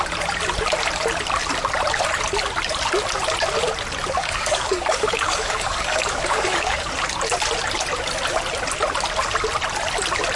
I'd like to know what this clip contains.
Brook (small stream) running noisily through a cleft. Recorded on Zoom H2 in the south of sweden.